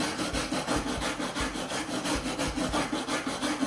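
Steel wire brush scrubbing a heavily rusted steel plate in quick, even back-and-forth strokes, about three a second, a harsh scraping that knocks off the loose, coarse rust before rust remover is applied.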